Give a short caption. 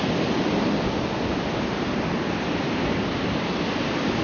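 Heavy surf breaking and washing up the beach in a steady, loud rush, with strong wind buffeting the microphone.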